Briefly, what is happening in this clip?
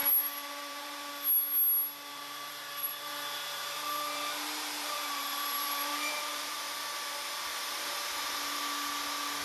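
Festool plunge router with a surfacing bit running steadily in a router sled, flattening an end-grain walnut and maple cutting board.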